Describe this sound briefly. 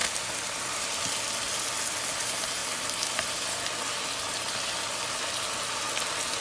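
Sizzling in a nonstick pot as washed basmati rice is tipped onto hot oiled vegetables and tomato paste and stirred in with a wooden spoon.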